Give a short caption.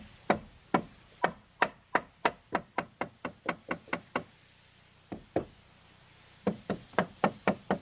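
A steel claw hammer driving nails into a lumber deck rail: two runs of sharp blows, each run speeding up as the nail goes home.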